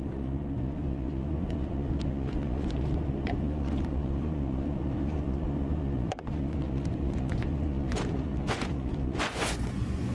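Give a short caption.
Car engine running, heard as a steady low hum, with the camera being handled.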